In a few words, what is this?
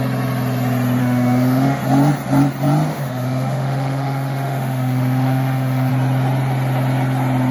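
diesel pickup truck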